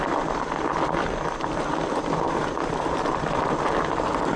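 Fat-bike tyres rolling over a loose gravel road: a dense run of small irregular crunches and ticks, with the bike rattling over the stones.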